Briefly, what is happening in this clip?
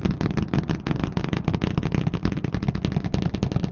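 Feathers flapping fast and close, a continuous rapid rattle of small clicks over a low rumble, swelling and fading in waves.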